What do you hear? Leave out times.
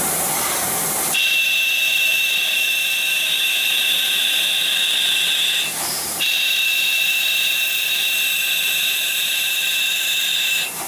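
CNC turret lathe drilling and boring a brass workpiece under flooding coolant: a steady hiss of coolant spray and cutting.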